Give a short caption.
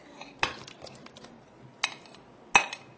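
Kitchen utensils and a dish clinking and clattering against a steel cooking pot as banana pieces go into coconut milk: scattered sharp clinks.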